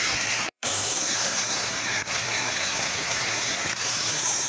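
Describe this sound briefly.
Water gushing from a solar-powered tube well's discharge pipe and splashing into a concrete tank.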